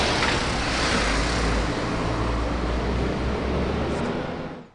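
Steady city street traffic noise with a low rumble from passing vehicles, cutting off abruptly near the end.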